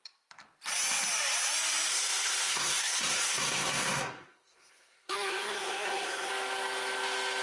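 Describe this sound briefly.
A Makita cordless drill drives screws into a small wooden block: a few short bursts.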